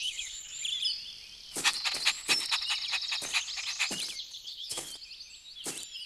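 Soft garden ambience of birds chirping, with a series of short sharp taps starting about one and a half seconds in, several close together and then a few more spread out.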